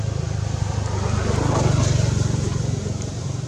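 A passing motor vehicle: a low engine rumble that swells to its loudest about one and a half seconds in, then fades.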